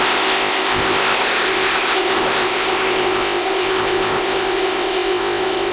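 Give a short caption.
Vintage Mustang race car's V8 engine, heard from the cockpit, running hard under race load.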